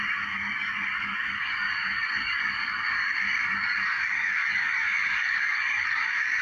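Jet engine noise from a landing Airbus A320-214 with CFM56-5B engines, heard from beside the runway: a steady high-pitched rushing sound that grows a little louder toward the end.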